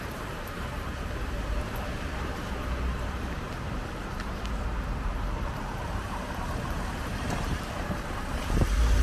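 Street traffic noise: a steady low rumble of passing cars, swelling near the end.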